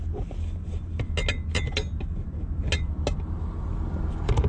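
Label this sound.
pan wiping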